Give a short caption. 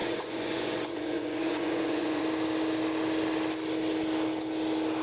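Vacuum running steadily with a held hum, its hose sucking up scraped gasket debris and corrosion from the cylinder head's valve cover sealing surface.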